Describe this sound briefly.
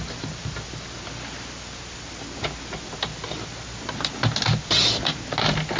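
Sliding paper trimmer cutting cardstock.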